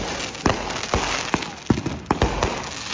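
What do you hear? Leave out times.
Consumer aerial fireworks firing a long volley.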